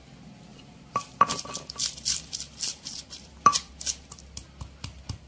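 Stone pestle (ulekan) pounding shallots, garlic, bird's-eye chillies and coriander seed in a stone mortar (cobek). Sharp stone-on-stone knocks begin about half a second in and come roughly twice a second, some with a short ringing clink.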